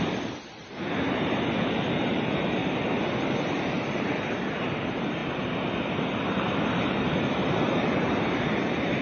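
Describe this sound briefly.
Sea surf breaking and washing over a rocky shore: a steady, loud rush of waves.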